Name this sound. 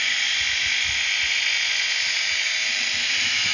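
sheep shears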